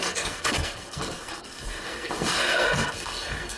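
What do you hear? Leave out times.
A person moving about in a small room: scattered light knocks and footfalls.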